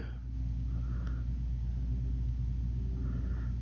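A steady low hum, with two faint brief sounds, one about a second in and one near the end.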